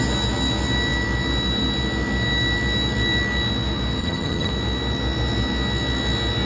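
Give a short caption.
Table saw running while a thin strip of trim is ripped off a board.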